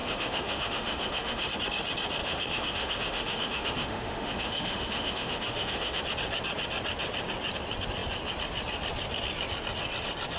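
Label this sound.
hand saw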